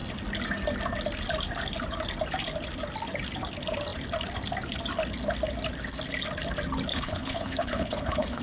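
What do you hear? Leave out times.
Aquarium water circulating: a steady trickle and patter of water with many small drips and bubbles.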